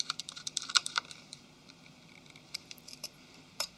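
Small sharp clicks and ticks of a small Phillips screwdriver working the tiny screws of a phone's plastic mainboard cover. They come in a fast run for about the first second and a half, then a few scattered clicks as the phone is handled.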